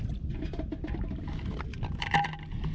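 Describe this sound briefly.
Wind rumbling on the microphone, with bursts of water splashing and sloshing and scattered small clicks from handling a plastic bottle and fishing line.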